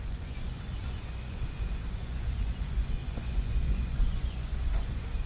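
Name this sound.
cricket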